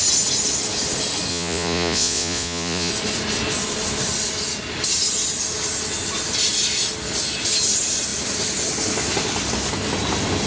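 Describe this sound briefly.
Freight cars rolling past close by: a steady loud rumble and clatter of steel wheels on rail.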